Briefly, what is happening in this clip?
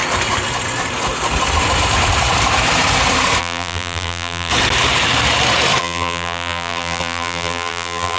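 Tri-ang Hornby Princess Royal OO gauge model steam locomotive and its coaches running on the track, a steady whirring and rattling of the motor and wheels.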